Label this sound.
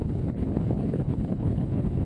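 wind noise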